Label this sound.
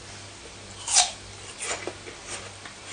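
food handling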